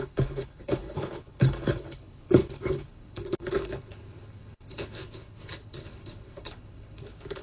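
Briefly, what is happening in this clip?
Jigsaw puzzle pieces clicking, tapping and sliding as they are sorted by hand and set down on a puzzle board.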